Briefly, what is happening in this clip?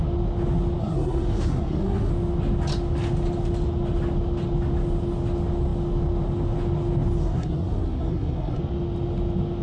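Steady rumbling noise inside a moving vehicle, with a constant low hum and a few faint clicks.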